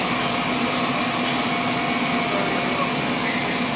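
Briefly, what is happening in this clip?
Steady machine-shop drone.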